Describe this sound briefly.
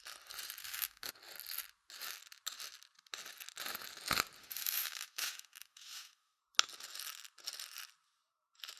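Mung beans rattled and stirred with a wooden stick inside the silicone ear of a binaural microphone, heard close up: short bursts of dry, gritty rattling with pauses between them.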